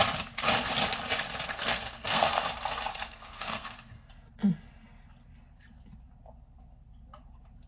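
Paper and plastic food packaging rustling and crinkling in dense, clicky bursts for about four seconds, then stopping. A short low sound about four and a half seconds in, then only a few faint clicks.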